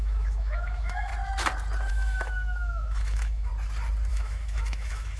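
A rooster crowing once, a single long call of about two seconds that drops at the end, over a steady low rumble with a few sharp clicks.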